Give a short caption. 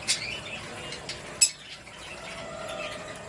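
Small caged parrots (budgerigars and a cockatiel) calling.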